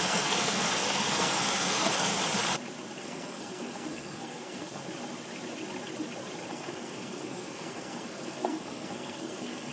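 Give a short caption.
A small waterfall pouring into a rock pool.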